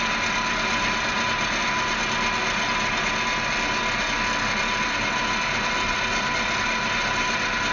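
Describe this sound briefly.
Friction stir welding machine running as its spinning tool traverses along the joint between two aluminium sheets: a steady mechanical hum and whirr of the spindle and drive.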